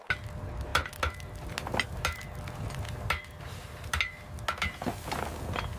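Blacksmith's hammer striking hot iron on an anvil, a dozen or so irregular ringing metallic blows, over a steady low rumble from the forge fire. A hiss comes in near the end as steam rises from the quench trough.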